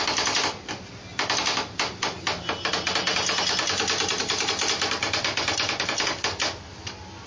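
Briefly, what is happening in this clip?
Two steel spatulas chopping rapidly against a steel ice-cream cold plate: a fast metallic clatter of strikes in long bursts with brief pauses, as an Oreo cookie is chopped into milk for rolled ice cream.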